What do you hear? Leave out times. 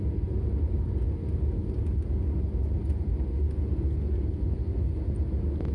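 Jet airliner cabin noise: a steady low rumble of engines and airflow with a faint steady hum, heard from a window seat on descent.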